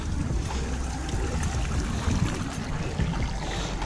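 Wind buffeting the camera's microphone: a steady low rumble with a hiss over it.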